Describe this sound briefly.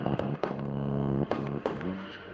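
A car's engine revving up and down again and again under a hissing tyre squeal as the car spins its wheels in a smoky burnout.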